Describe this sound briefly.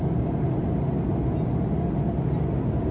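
Steady rushing drone of an Airbus A330-200 airliner cabin in flight.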